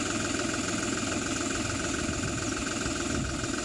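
An engine running steadily, with an even, rapid pulsing drone.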